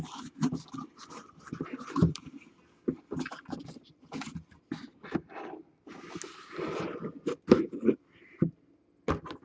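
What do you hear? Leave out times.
A cardboard box being opened by hand: an irregular run of scrapes, rustles and taps as the flaps are pulled back.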